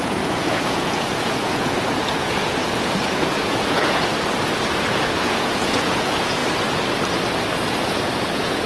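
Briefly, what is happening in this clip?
Shallow mountain river flowing over stones: a steady rushing of water.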